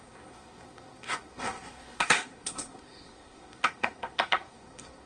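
Irregular short clicks and scrapes of hard objects against a glazed ceramic bonsai pot as soil is worked in around a freshly repotted maple, with a quick run of clicks about four seconds in.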